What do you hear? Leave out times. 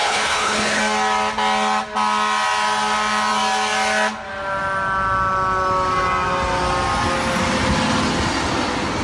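Fire engine responding: its siren winds slowly down in pitch.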